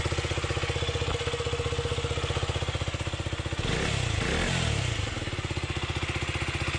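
KTM RC125's single-cylinder four-stroke engine idling steadily, blipped twice by the throttle about three and a half seconds in, the pitch rising and falling back each time before it settles to idle again.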